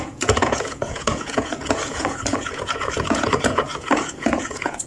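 Wire whisk beating pancake batter in a plastic bowl: a quick, uneven run of clicks and scrapes as the wires strike the bowl and slap through the wet batter.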